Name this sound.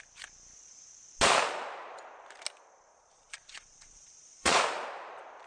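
pistol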